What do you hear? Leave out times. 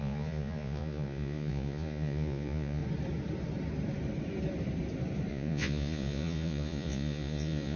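Steady low engine rumble heard from inside a vehicle, behind glass, with muffled voices.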